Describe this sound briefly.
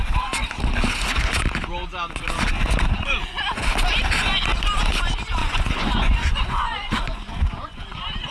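Chatter of many people talking at once under the tent, no single voice clear, broken by several loud bumps against the microphone.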